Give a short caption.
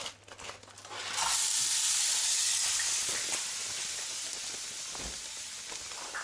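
Onion and garlic going into hot olive oil in a frying pan.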